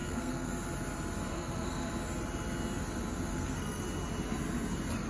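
Wheelchair lift's motor running steadily as the platform folds in to stow, over the steady drone of the idling Duramax turbo diesel V8.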